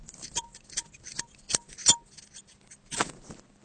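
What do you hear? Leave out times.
Metal pick scraping and clicking inside a phone's USB-C charging port, close up: a run of irregular sharp scratches and ticks as packed lint is dug out of the port.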